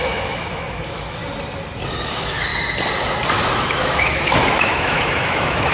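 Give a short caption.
Badminton play: sports shoes squeaking on the court floor.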